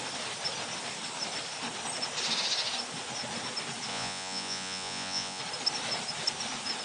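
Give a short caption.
Outdoor lakeside ambience: a steady, high-pitched chirring over a soft noisy background.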